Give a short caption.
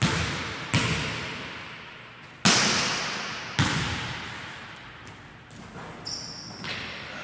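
Basketball bouncing on a hardwood gym floor: about eight sharp thuds at irregular intervals, each with a long echo fading out in the large hall.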